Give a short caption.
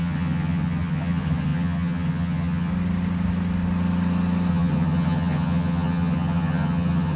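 Steady low drone of a running machine.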